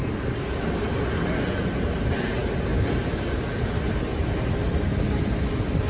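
Steady low city-street rumble, with articulated city buses idling at a stop close by.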